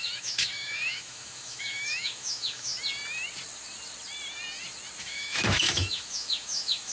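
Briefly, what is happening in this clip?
Small birds chirping over and over in short, downward-sweeping notes.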